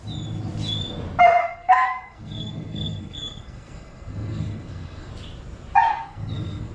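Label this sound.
dog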